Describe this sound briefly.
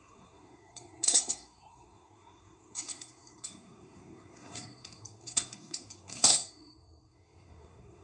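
Small metal kitchen utensils clinking and knocking against a granite countertop as they are handled, picked up and set down. A series of sharp knocks.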